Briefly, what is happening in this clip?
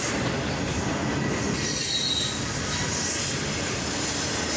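Double-stack intermodal freight train rolling past at close range: a steady rumble and clatter of wheels on rail, with high-pitched wheel squeal that comes and goes.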